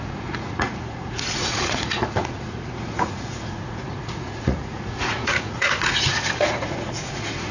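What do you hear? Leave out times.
Gloved hands handling a paper booklet and a plastic Blu-ray case: pages rustling and flicking, with scattered sharp clicks and taps, over a low steady hum.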